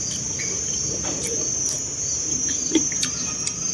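A steady high-pitched insect drone, with a few light clicks and mouth sounds of people eating rice with chopsticks.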